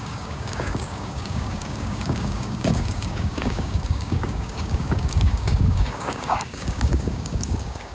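Dry leaf litter and brush burning with scattered crackles and pops, over a low, gusting rumble of wind.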